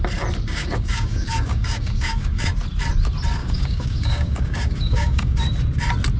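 Oil filter housing cap on an Audi S3's EA888 engine being screwed back on by hand. The threads give a dense run of small clicks and rubbing as the cap turns.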